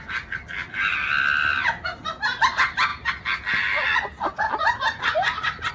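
Hearty human laughter: a fast run of short laughs, with a couple of longer high-pitched stretches.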